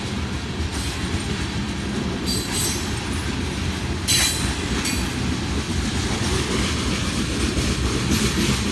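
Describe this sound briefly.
Freight train tank cars rolling past: a steady low rumble of steel wheels on the rails with clickety-clack, and a few brief high wheel squeals.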